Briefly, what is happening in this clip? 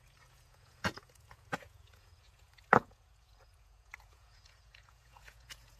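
Stones clacking against each other as they are handled and set down in wet mud.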